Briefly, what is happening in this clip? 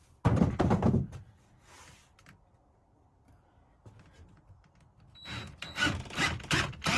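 DeWalt 18V cordless drill driver driving a long screw into a wooden block without a pilot hole, run in repeated short bursts of the trigger.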